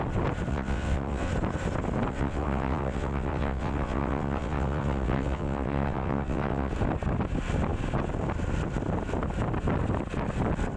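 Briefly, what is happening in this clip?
Wind buffeting the microphone of a motor scooter being ridden at road speed, a steady rushing noise with the ride's engine and road noise mixed in beneath.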